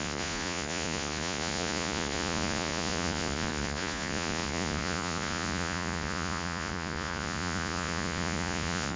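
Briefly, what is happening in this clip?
Freewing T-33 Shooting Star RC jet's electric ducted fan and the wind rushing over the airframe, recorded on board: a loud, steady rushing hiss.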